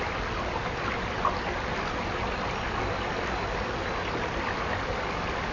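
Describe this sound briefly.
A small stream running and trickling steadily over stones.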